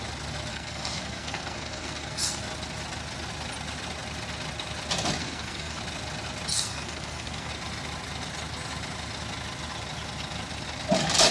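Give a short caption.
Yanmar mini excavator's diesel engine running steadily, with a few short knocks and two loud hisses.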